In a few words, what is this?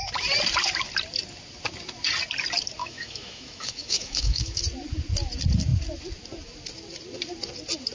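fish cleaning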